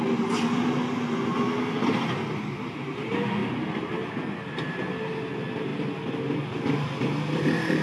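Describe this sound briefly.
Diesel engines of Hino container trucks running at low speed as they crawl around a sharp bend.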